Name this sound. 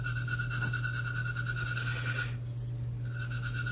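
sanding stick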